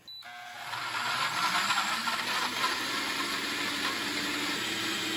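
Instant Pot countertop blender blending tomatoes, chipotle chiles and chicken broth into a sauce: a short beep, then the motor spins up within about a second and runs steadily, winding down near the end.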